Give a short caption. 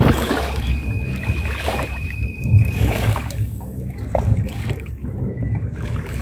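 Four Winns motorboat's engine running at low idle as the boat eases away from the pier, a low steady hum with water lapping.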